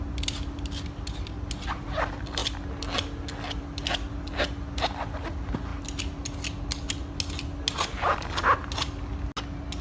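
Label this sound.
knife blade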